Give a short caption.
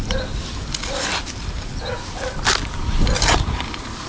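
Short-handled metal spade digging and scraping loose garden soil, with scattered sharp clicks and scrapes of the blade at irregular intervals.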